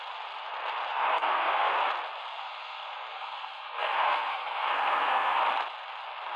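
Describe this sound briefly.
Shortwave static and hiss from an XHDATA D-328 portable radio's speaker while it is tuned between stations.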